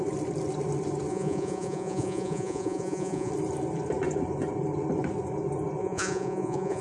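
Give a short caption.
Chicken and vegetables sizzling in a deep frying pan while a wooden spatula stirs and scrapes through them, with a few sharp knocks of the spatula on the pan, over a steady hum.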